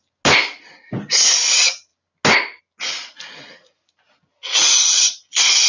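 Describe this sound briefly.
A man blowing out short, forceful hissing breaths through his teeth, dozens in a row, while lifting dumbbells.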